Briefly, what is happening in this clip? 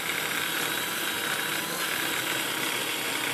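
Electric mixer grinder motor running at full speed, grinding chopped garlic and ginger with water in a glass jar into paste.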